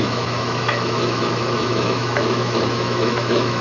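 Electric meat grinder's motor running steadily while its auger pushes the seasoned meat through a stuffing tube into a salami casing, with a few faint clicks.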